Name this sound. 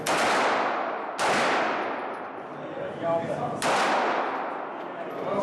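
pistol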